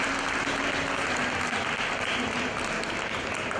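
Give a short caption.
Arena audience applauding.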